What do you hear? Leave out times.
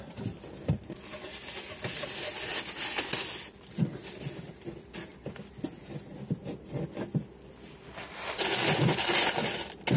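Hands and tools working at fittings on a car's underbody: irregular clicks, knocks and scrapes.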